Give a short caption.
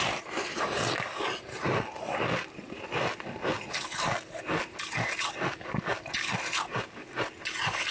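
Crunching and chewing of frozen blue ice: a dense, irregular run of sharp cracks and crackles as pieces are bitten and broken.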